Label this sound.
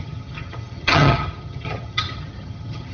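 microwave door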